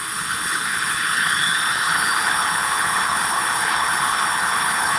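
Steam hiss from the ESU LokSound V5 micro sound decoder in a Roco model of a DR class 93 steam tank locomotive, played through the model's small speaker while the locomotive stands still. The hiss grows louder about half a second in, and a faint rising whine sounds over it.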